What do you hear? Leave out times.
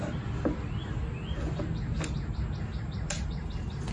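A few light clicks and knocks as a metal inverter case is set onto its mounting bracket and shifted into place. Birds chirp in the background.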